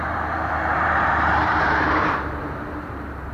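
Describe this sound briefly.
Motorway traffic passing below: three vehicles go by in turn, each a swelling and fading rush of tyre and engine noise.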